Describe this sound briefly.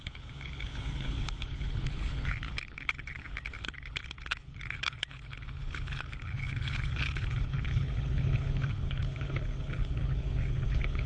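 Helicopter cabin noise in flight: the engine and main rotor running with a heavy, steady low drone.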